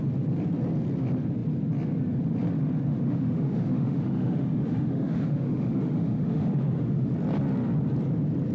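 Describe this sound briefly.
Engines of many racing underbone motorcycles running at once in a tightly packed group, a loud continuous drone.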